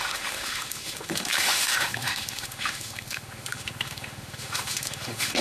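Hands splashing and trickling through shallow muddy water among grass, groping for catfish. A low steady hum runs underneath from about two seconds in.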